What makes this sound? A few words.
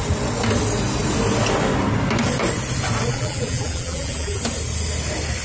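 spray can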